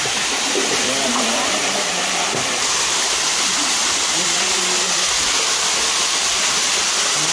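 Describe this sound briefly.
Small jungle waterfall pouring into a pool.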